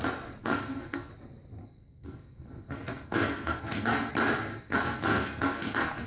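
A pug puppy's chew toy knocking and slapping against a hardwood floor as the puppy shakes and pushes it. A few scattered knocks early on become a quick, rhythmic run of knocks, about three a second, from about two and a half seconds in.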